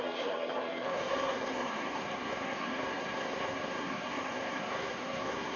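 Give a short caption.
A small airbrush compressor running steadily with a constant hum.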